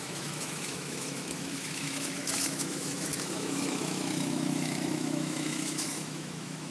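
Engine hum of road traffic going by, steady and low, growing louder from about halfway and easing off near the end, with two sharp clicks around the middle.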